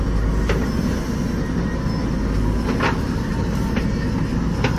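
Diesel engines of a JCB 3DX backhoe loader and tractors running steadily while the backhoe digs, with a few sharp metallic clanks.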